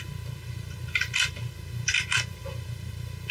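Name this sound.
computer clicks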